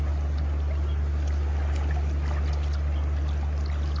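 Sea water washing and trickling among shore rocks, with a steady low hum underneath.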